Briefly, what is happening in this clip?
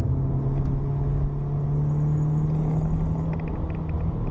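Renault Sport Clio 182's 2.0-litre four-cylinder engine heard from inside the cabin while being driven hard on track.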